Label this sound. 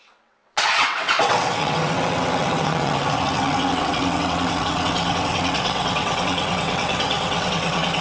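motorcycle engine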